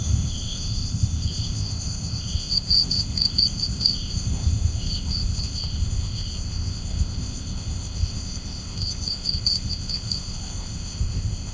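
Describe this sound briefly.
Outdoor ambience.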